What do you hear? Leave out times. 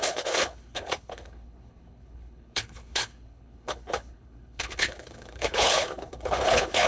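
Metal door hardware (antique lock trim and knob pieces) clinking and clattering against each other as it is handled, in short runs of rapid clinks with pauses between.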